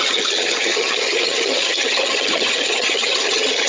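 Water running steadily in an aquaponics fish tank, an even rushing and splashing of the circulating flow.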